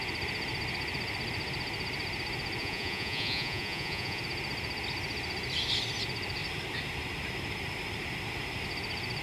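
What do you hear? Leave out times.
Insects trilling steadily in a rapid high buzz, with a few short bird calls scattered through, over a low steady rumble.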